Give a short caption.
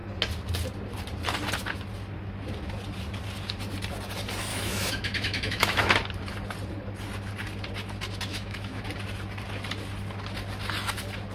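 Fabric being handled and rustled in short, irregular swishes.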